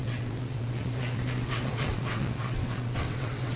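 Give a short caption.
Husky puppy panting, over a steady low hum.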